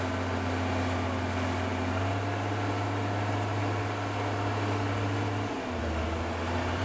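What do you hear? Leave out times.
Heavy diesel engine of road-building machinery running under load with a steady low note.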